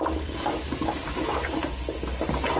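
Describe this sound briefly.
Spatula stirring and scraping chopped vegetables around an aluminium pot as they cook in spiced oil, with irregular scrapes and taps against the metal.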